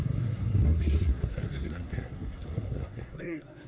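Men talking, with a vehicle engine running low and steady underneath through the first half.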